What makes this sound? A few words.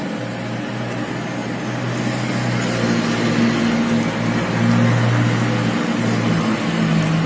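hum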